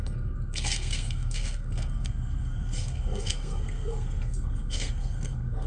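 Steady low room hum with a few scattered light clicks and ticks, and a brief louder sound right at the end.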